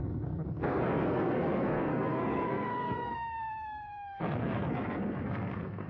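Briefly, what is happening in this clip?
Artillery shells over a low rumble.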